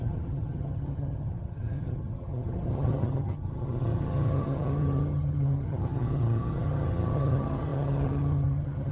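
BMW Compact Cup race car's engine pulling hard under full acceleration, the revs climbing and then dropping back at quick upshifts about three and a half, five and a half and eight and a half seconds in, heard from inside the stripped-out cabin.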